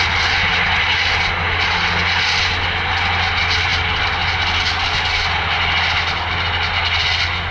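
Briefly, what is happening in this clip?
Tractor engine running under load with a Fella front and side disc mower combination cutting grass: a steady low hum under a whirring hiss from the mower. It grows gradually fainter as the tractor moves away.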